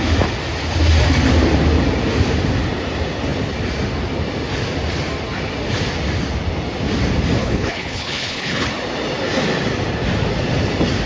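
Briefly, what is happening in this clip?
Long container freight train running through a station at speed, close by: a steady rumble of wagons with a repeated clickety-clack of wheels over the rails.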